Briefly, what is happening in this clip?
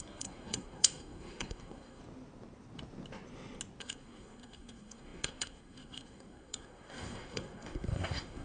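Small plastic plug-in cable connectors on a 3D printer's Z-axis stepper motor and end stop being handled and pushed home, giving scattered light clicks and ticks among the rustle of wires and braided sleeving.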